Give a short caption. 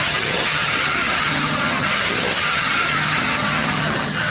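250cc sportbike engines being revved hard at a drag-race start line. The revs rise and fall in repeated quick blips.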